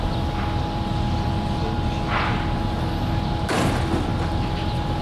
Nablus, Palestine, waste dump, man collecting scap metal